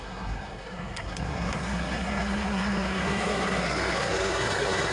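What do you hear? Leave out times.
Backpack leaf blowers and a tractor engine running together.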